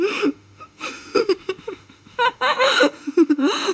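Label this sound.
laughter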